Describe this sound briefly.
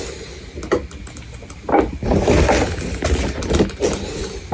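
Handling noise as the power cord of a Sanitaire SL635B upright vacuum is wound onto the handle's cord hooks.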